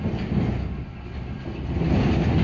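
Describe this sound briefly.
Earthquake simulator playing out a projected magnitude 8.4 Nankai megaquake.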